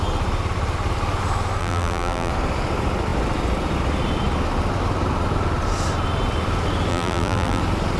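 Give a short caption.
Steady low rumble of slow, heavy city traffic heard from a moving motorcycle: diesel trucks and a bus close alongside, mixed with the KTM Duke 390's single-cylinder engine.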